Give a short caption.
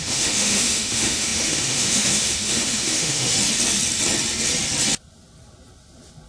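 Homemade electromagnetic train (a 1.5 V alkaline battery with neodymium magnets on both ends) racing through a bare copper wire coil.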